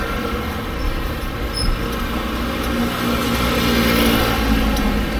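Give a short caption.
A motor vehicle passing in street traffic.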